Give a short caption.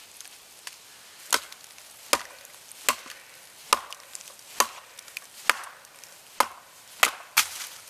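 Hatchet head being knocked into a log with a wooden club.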